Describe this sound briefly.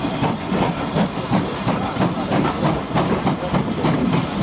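Passenger coaches rolling past behind GWR 2884 class steam locomotive No. 3802 as it moves the train off. The wheels clatter in a quick, regular rhythm over a steady hiss of steam and exhaust.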